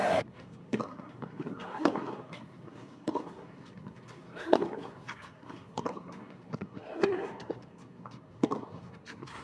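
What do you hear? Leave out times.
Tennis rally on a clay court.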